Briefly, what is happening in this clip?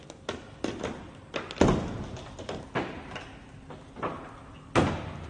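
Windshield glass cracking and the body of a Ford Mustang creaking as a hydraulic plate slowly crushes its roof: a string of sharp cracks and pops.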